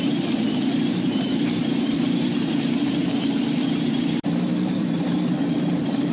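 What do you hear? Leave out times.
Rolls-Royce Kestrel supercharged V-12 aero engine running steadily on a test stand through its short open exhaust stubs, loud, with small shifts in pitch.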